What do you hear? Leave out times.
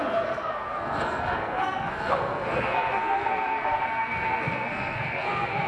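Basketballs bouncing on a hardwood gym floor, with players' sneakers squeaking and voices of players and spectators echoing in the large hall.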